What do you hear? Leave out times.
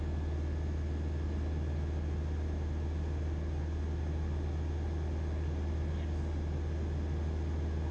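Single-engine propeller light aircraft in level flight, its engine and propeller making a steady low drone as heard inside the cockpit.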